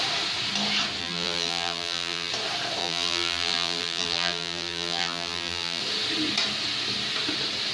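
Chicken pieces sizzling as they fry in hot oil in a kadhai, a steady hiss, with a few short scrapes of a spoon stirring them.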